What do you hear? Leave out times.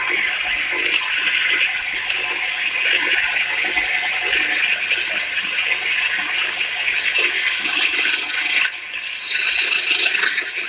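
Wood lathe spinning a long wooden cylinder while a hand-held tool cuts it: a steady hissing rasp over a low electric-motor hum.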